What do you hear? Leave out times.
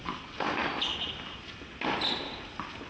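Tennis rally: a ball struck back and forth by rackets.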